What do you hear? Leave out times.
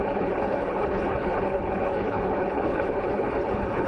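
Steady wind rush and road noise on a bicycle-mounted GoPro action camera as the bike rides along at speed.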